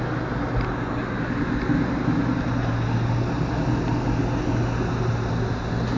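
Pickup truck engine idling with a steady low hum, under an even rushing noise.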